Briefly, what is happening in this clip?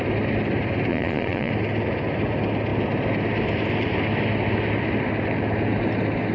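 Distant helicopter hovering, a steady rotor and engine drone that holds level throughout.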